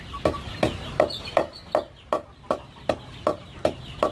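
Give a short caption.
Long wooden pestle pounding black peppercorns in a wooden mortar.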